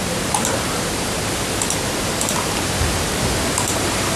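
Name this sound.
computer mouse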